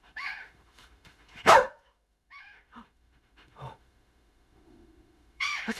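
Dogs barking during rough play: one loud, sharp bark about two seconds in and another loud burst of barking near the end, with quieter short yips in between.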